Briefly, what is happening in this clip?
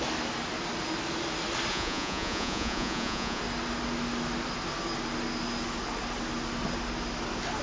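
A steady mechanical rushing noise with a constant low hum, like a fan, blower or running motor, holding level throughout.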